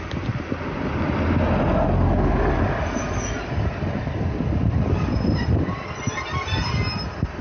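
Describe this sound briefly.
Class 150 Sprinter diesel multiple unit running in to stop.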